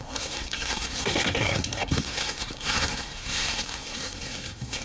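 Crinkling and rustling as gloved hands handle shop rags and parts at a tractor backhoe's hydraulic valve bank, with a few light clicks and a dull knock about two seconds in.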